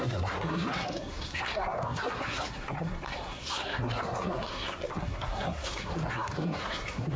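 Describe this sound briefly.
Double-bladed kayak paddle strokes from a Tucktec folding kayak.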